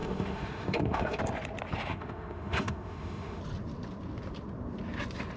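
Knocks and clicks of a portable 12-volt camping shower and its bucket of water being handled and set up: one sharp loud knock about a second in, a few lighter clicks after it, and another knock near three seconds.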